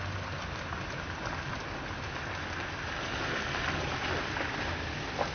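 Steady outdoor rushing noise with a faint low hum underneath, and two sharp clicks about five seconds in.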